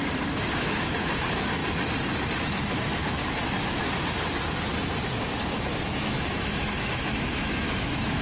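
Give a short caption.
Freight train cars, tank cars and boxcars, rolling past close by: a steady, unbroken noise of steel wheels on rail.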